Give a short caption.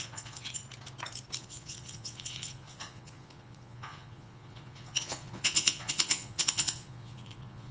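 Hand ratchet wrench clicking in quick runs as bolts at the camshaft of a Suzuki K6A cylinder head are turned, with scattered metal tool clinks between.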